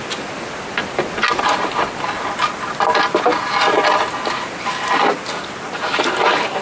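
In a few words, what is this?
knock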